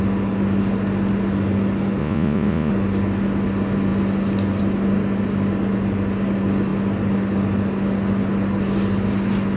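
A steady low mechanical hum with an even hiss behind it, with a couple of faint ticks near the middle and near the end.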